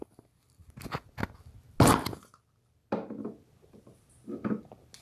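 Handling noise from a phone and small objects being picked up: scattered short clicks and knocks, with one sharp, loud knock about two seconds in, and two softer, longer rustles later on.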